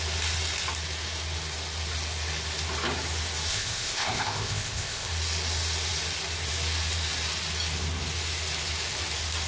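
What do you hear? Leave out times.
Food sizzling steadily in a frying pan, over a low steady hum, with a few faint light taps.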